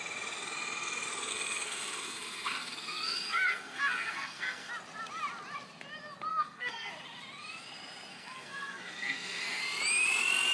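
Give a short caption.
Young children shrieking and calling out excitedly.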